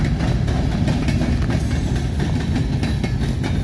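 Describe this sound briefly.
Freight train of covered hopper cars rolling past close by: a steady rumble of steel wheels on the rails with sharp clacks.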